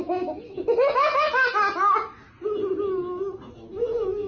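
Laughter: a young child laughing, with a loud run of laughter about a second in, then quieter drawn-out voice sounds.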